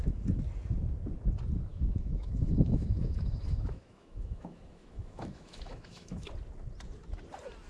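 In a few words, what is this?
wind noise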